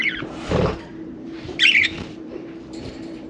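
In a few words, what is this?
budgie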